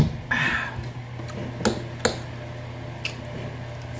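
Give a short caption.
Close-up eating sounds from a mukbang of palabok noodles: mouth smacking and chewing.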